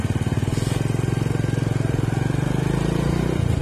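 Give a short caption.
Road noise from a moving vehicle in traffic.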